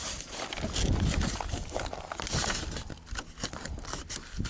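Footsteps crunching irregularly on rough desert ground, with an uneven low rumble of wind on the microphone.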